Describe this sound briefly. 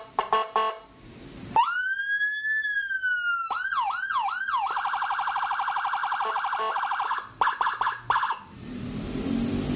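Custom 60-watt Whelen HHS-style police escort siren sounding through a horn speaker, switched through several of its tones: short stuttering blasts, a single slow rising and falling wail, a few quick yelps.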